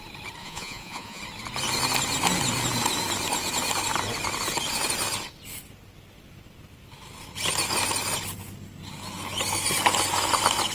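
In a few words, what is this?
electric motor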